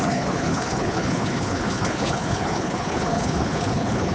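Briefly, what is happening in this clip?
Steady road traffic noise from cars and trucks passing on a busy city street.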